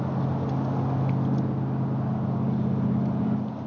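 VEVOR slushy machine running with a steady low motor hum that cuts off just before the end.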